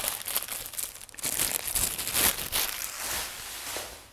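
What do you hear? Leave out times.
Clear plastic bags crinkling and rustling as shoes are handled and pulled from them.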